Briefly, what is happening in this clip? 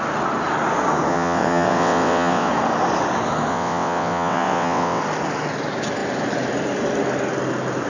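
Road traffic noise: the steady rush of cars passing on a wide road.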